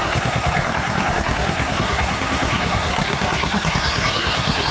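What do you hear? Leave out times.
Tractor engine chugging at a rapid, even beat, with birds chirping now and then.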